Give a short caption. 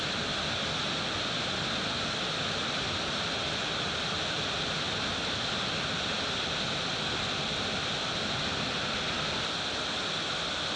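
Underground stream cascading through a cave rift, a steady loud rush of falling water.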